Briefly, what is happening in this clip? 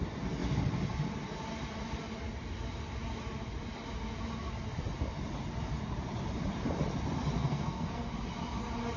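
Freight train passing close by: a diesel locomotive arrives with a deep engine rumble and sounds its two-tone horn in two short blasts.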